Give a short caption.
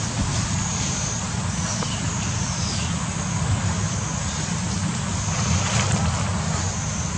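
Outdoor forest ambience.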